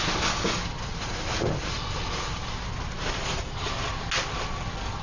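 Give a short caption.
Clothes rustling and soft handling noises as someone gets dressed.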